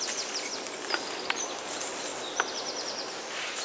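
Woodland birds singing: scattered chirps and two quick trills, about half a second in and again near the three-second mark, over a steady rush of a small stream.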